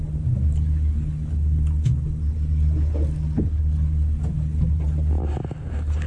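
A boat's engine running steadily with a deep, even hum, and a brief rattle of clicks near the end.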